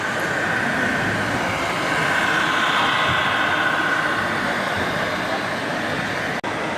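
Electric drive whine of an RC model MAN truck driving, a high steady whine that swells for a few seconds over the constant hubbub of a crowded model show. The sound drops out for an instant about six and a half seconds in.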